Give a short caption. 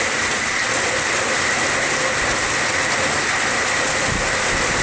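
Heavy rain pouring down steadily onto a swimming pool and a concrete patio.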